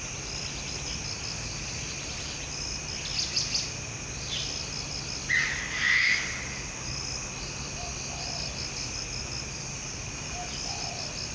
種瓜路, 桃米里 Puli Township - For woods
For woods, Bird sounds
Zoom H2n MS+XY
Nantou County, Taiwan, 25 April